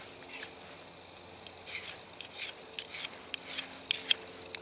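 Steel blade of a Frost 162 hook knife scraped against a Victorinox Dual sharpener while being resharpened: a string of short, high scraping strokes with irregular pauses between them.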